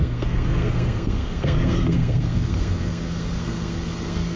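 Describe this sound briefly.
Handling noise: clothing and an arm rubbing and brushing right against the camera, with a low rumble and a few sharp knocks and clicks.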